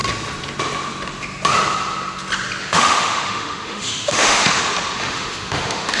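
Badminton racket strings striking a shuttlecock in a fast rally, about four sharp hits spaced a second or so apart, each ringing briefly in the hall.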